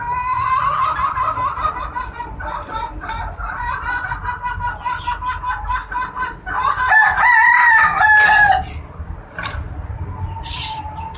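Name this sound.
bulbul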